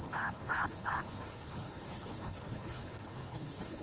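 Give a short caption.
Night insects chirping.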